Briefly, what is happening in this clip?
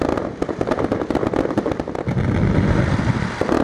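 Rapid-fire volley fireworks (machine-gun style shells) going off in a dense string of pops and bangs.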